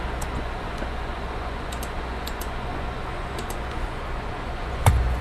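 Scattered clicks of a computer mouse and keyboard keys as a CAD sketch is drawn and a dimension typed in: a handful of sharp clicks, some in quick pairs, the strongest near the end, over a faint low hum.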